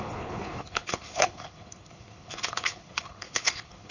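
Steel spoon clicking and scraping against a steel bowl and the rim of a clay pot as ground masala paste is scooped out: light, irregular clicks, a few scattered ones and then a quick run of them about two and a half seconds in.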